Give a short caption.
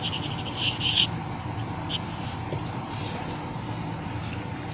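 Pen tip scratching across paper in a few short strokes, writing a signature.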